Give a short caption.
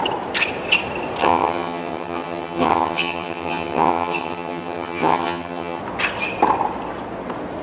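A tennis rally on a hard court.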